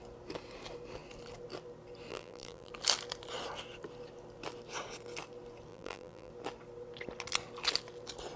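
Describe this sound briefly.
Crisp corn taco shells crunching as they are bitten and chewed, with loud, irregular crunches and steady chewing in between. A faint steady hum runs underneath.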